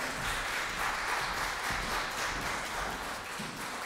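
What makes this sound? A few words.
crowd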